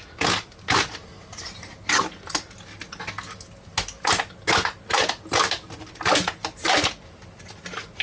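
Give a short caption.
Thin clear plastic putty container crackling and clicking in irregular bursts as it is squeezed and kneaded to force out stiff purple putty. The putty is stuck fast in the container and has lost its life.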